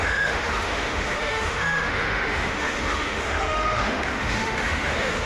Eversten Holz, Oldenburg - kids marathon starting
hundreds of school kids start running, heard within the forest
(Sony PCM D50, Primo EM172)
Oldenburg, Germany